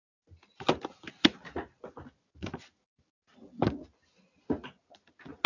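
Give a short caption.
Scattered short clicks and light knocks, about a dozen at irregular intervals, with dead silence between them.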